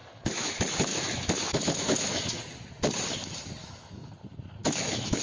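Kalashnikov-type assault rifles firing single shots at an irregular pace, with several loud reports among many fainter shots.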